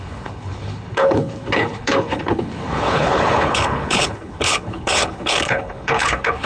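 Ratchet wrench clicking in short irregular runs as the bolts of a new rear-silencer hanger are tightened, starting about a second in, with a brief rushing scrape in the middle.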